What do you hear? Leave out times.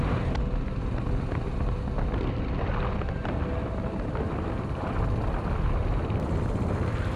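Motorcycle being ridden along a road, heard from on the bike: a steady, low-pitched mix of engine and travel noise.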